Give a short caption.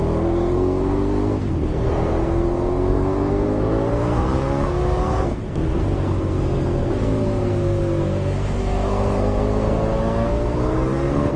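KTM 1290 Super Duke R's V-twin engine heard from the rider's seat, pulling up through the gears, the revs rising and dropping back at each upshift.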